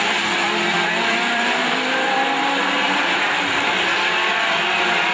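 A pack of VW Gol touring race cars running together through a corner. Several four-cylinder engines are heard at once, their overlapping pitches rising and falling as the drivers lift and accelerate.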